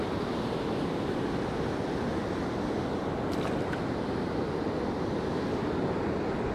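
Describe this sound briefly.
Ocean surf breaking and washing up the beach in a steady rush.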